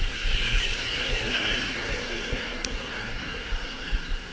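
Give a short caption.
Wind buffeting a microphone on a moving mountain bike, a gusty low rumble with a steady rushing hiss over it.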